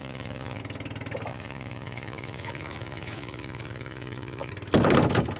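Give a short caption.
Small fishing boat's engine running steadily.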